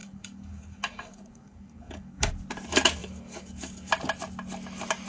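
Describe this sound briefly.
Hand screwdriver driving screws into a plastic consumer unit: scattered clicks and short scrapes of metal on plastic.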